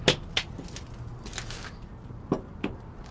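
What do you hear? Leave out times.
Scattered knocks and clicks of things being handled on a wooden workbench, about a dozen.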